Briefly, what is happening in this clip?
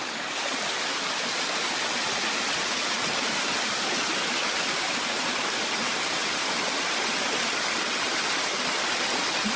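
Small mountain-creek waterfalls, water cascading over rock ledges with a steady rush.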